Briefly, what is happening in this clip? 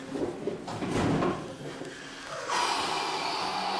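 Workshop handling noises.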